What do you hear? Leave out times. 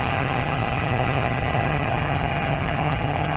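Golf cart driving along, its motor and running gear giving a steady hum with a few held whining tones over a rush of road and wind noise, heard from on board.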